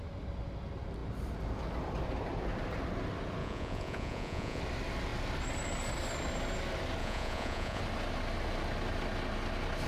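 Diesel engine and tyres of a twin-steer concrete mixer truck as it approaches and rolls past close by, a steady heavy rumble growing louder toward the end.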